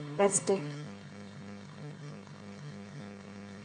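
A woman's speaking voice for under a second, then a steady low electrical hum in the recording with nothing else over it.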